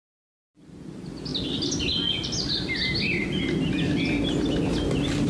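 Birds singing and chirping among trees over a steady low background rumble, fading in out of silence about a second in.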